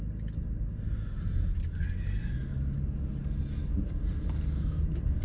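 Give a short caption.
Steady low road and engine rumble of a car driving, heard from inside the cabin.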